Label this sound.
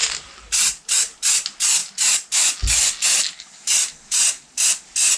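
spray can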